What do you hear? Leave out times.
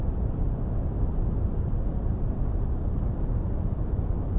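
Steady low rumbling noise without distinct events or any tune, its energy in the bass and low mids: a dark ambient noise bed.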